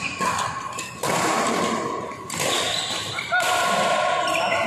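Badminton rally: sharp racket hits on the shuttlecock about a second apart, each one echoing in the hall.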